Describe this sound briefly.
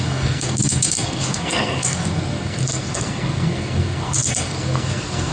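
Small clicks and rattles of makeup packaging being handled close by: a compact and a liquid concealer tube with its cap and applicator.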